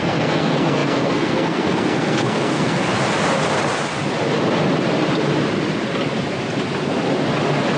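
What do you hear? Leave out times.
Wind buffeting the microphone over the rush of seawater past the hull of a sailboat heeled and sailing upwind, the rush swelling and easing with the waves.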